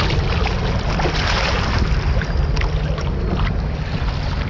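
Wind buffeting the microphone over water sloshing against a kayak on open sea, with a few short sharp knocks.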